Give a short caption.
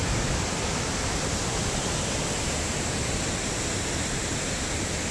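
Large waterfall in heavy winter flow: a steady, loud rush of falling water.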